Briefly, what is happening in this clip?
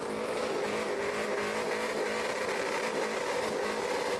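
Pickup truck engine held at high revs during a burnout, with the spinning rear tyres adding a hiss of noise over it. The engine pitch wavers throughout.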